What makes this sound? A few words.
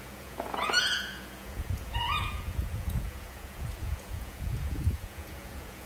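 animal call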